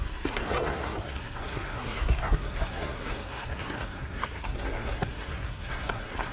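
Stand-up paddle strokes dipping and pulling through calm water, with the board's nose cutting small ripples and light splashing throughout, over a low rumble of wind on the microphone.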